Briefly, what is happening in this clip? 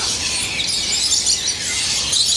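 A chorus of birds chirping and calling, high-pitched, dense and overlapping.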